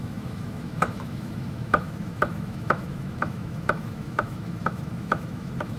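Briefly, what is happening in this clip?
Chef's knife slicing white button mushrooms on a wooden cutting board.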